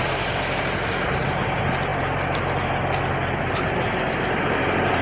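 Diesel engines of parked semi trucks idling, a steady low hum.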